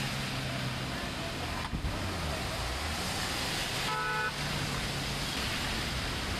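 Traffic driving through floodwater: a steady wash of water and engine noise. A short car horn toot sounds about four seconds in.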